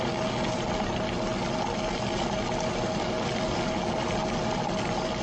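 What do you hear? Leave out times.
Water bubbling in a heated tank over a steady electrical hum.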